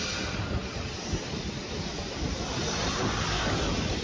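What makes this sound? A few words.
jet engine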